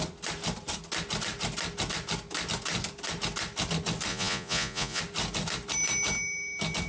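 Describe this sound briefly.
Royal manual desktop typewriter being typed on: fast runs of sharp key strikes broken by a few short pauses.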